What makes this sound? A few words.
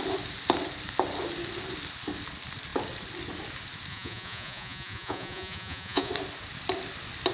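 frying onions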